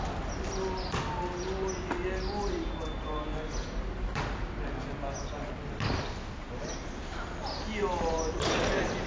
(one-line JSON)
{"title": "Perugia, Italia - people playing basket", "date": "2014-05-21 17:59:00", "description": "people playing basket, birds, traffic\n[XY: smk-h8k -> fr2le]", "latitude": "43.11", "longitude": "12.39", "altitude": "450", "timezone": "Europe/Rome"}